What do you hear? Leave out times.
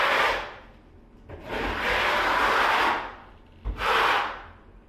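A hand tool scraping against a wall surface in a series of about a dozen strokes, the first few long and drawn out.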